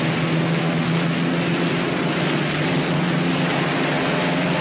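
Steady drone of the Northrop P-61 Black Widow's twin Pratt & Whitney R-2800 radial engines running during the pre-takeoff check, under a heavy, even hiss.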